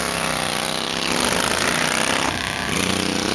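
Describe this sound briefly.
Heavy touring motorcycles riding past one after another, each engine's note sliding down and up in pitch as the bike goes by.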